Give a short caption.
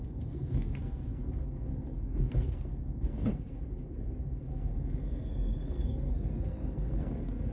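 Steady road and engine rumble of a vehicle driving along.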